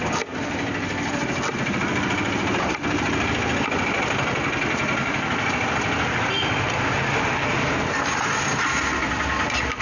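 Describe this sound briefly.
Busy street traffic: a steady din of engines and motorcycles.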